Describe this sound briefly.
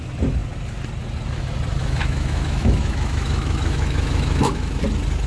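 An engine running under way.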